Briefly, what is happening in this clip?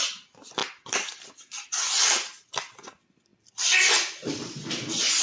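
Steel blade of a Due Buoi 231 slip-joint knife slicing through a sheet of paper: about five short papery hisses, one per cut, with paper rustling between them.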